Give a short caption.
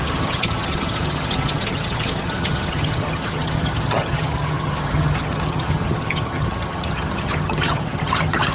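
Light rain falling, with many small irregular drop ticks and drips over a soft steady hiss.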